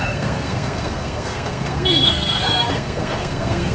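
Busy street ambience: steady chatter of passers-by over traffic noise, with a brief high-pitched tone, like a horn, about one and a half seconds in.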